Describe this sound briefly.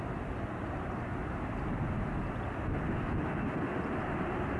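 Four jet engines of a Boeing 747 freighter at take-off thrust during the take-off roll and lift-off.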